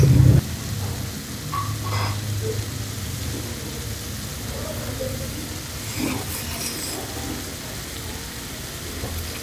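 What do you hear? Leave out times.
Noodles slurped and chewed in short noisy bursts over a low background hiss.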